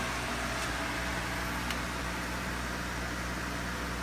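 Grow box cooling fans running steadily: an even hum with a rush of moving air.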